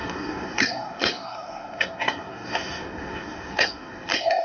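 A hammer strikes a steel drift to drive a new wheel bearing race into a caravan's brake drum hub. Sharp metallic clangs come as two pairs of loud strikes about half a second apart, with a few lighter taps between them, and the drum rings briefly after some blows. The race is reluctant to go in square.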